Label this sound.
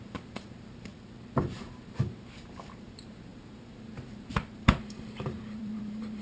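hands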